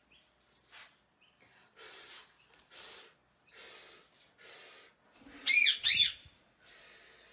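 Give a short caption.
A lorikeet chattering: faint short chirps.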